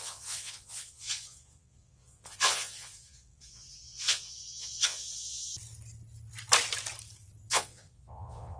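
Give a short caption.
Dry dead branches and twigs rustling, crunching and snapping as they are tossed and pressed by hand onto a brush pile, in an irregular string of sharp cracks.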